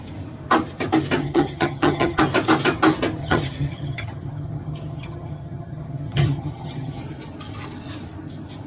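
Panko breadcrumbs crunching and rustling as gloved hands pat and press them onto a raw beef patty in a steel tray: a quick run of about fifteen pats, starting about half a second in and lasting nearly three seconds. A single low thump follows, past the middle.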